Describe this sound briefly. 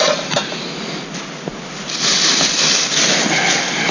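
Irregular light clicks, clinks and knocks of objects being handled.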